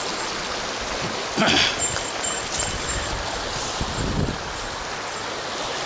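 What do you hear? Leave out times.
Shallow mountain stream running over rocks: a steady rush of water.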